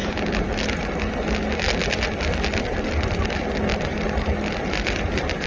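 E-bike riding noise: wind buffeting the microphone over tyre rumble, with a steady low hum from the pedal-assist drive.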